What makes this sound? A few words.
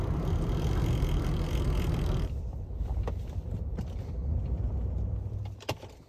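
truck door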